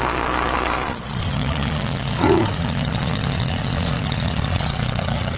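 Tractor engine running, then settling into a steady low idle about half a second in.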